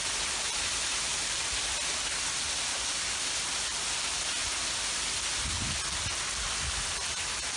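Heavy storm rain pouring down, a steady dense hiss, with a few low rumbles about five and a half to seven seconds in. It cuts off suddenly near the end.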